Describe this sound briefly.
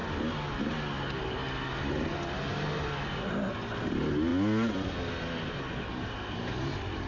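Husqvarna TE300i two-stroke dirt bike engine under way, its pitch rising and falling over and over as the throttle is opened and closed.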